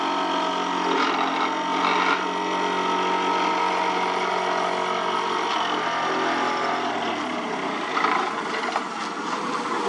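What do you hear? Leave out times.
Excavator-mounted hydraulic vibratory hammer running, clamped on a steel sheet pile and vibrating it into sand, over the excavator's diesel engine: a loud, steady hum of several tones.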